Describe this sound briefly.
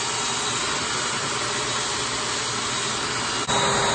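Ridgid handheld belt sander running while a knife blade is ground against its abrasive belt, a loud steady grinding rasp.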